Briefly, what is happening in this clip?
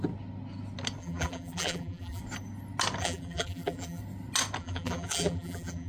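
Irregular sharp metallic clicks and clinks of a socket wrench and metal parts as a harmonic balancer is fitted to the engine's crankshaft and its bolt worked, over a low steady hum.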